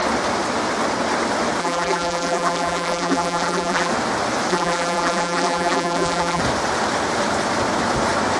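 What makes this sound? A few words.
rain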